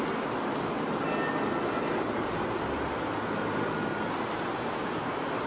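Steady rushing background noise, about as loud as the speech around it, with no distinct events.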